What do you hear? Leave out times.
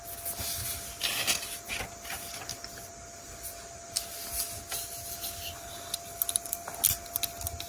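Plastic Lego pieces being handled and pressed together.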